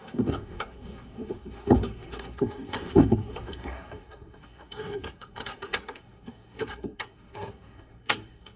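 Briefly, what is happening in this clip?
Metal furnace parts being handled and fitted by hand: irregular light clicks and taps.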